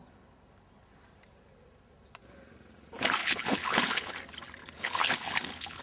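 Water splashing and sloshing as a large mirror carp moves in a water-filled retainer sling. It starts about two and a half seconds in, in a few loud bursts.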